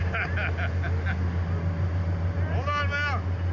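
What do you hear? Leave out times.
Motorboat running at speed across open water: a steady low engine rumble mixed with rushing water and wind noise.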